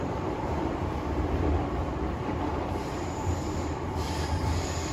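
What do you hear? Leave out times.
MTR M-train metro car running through a tunnel, heard from inside the car: a steady rumble of wheels and running gear.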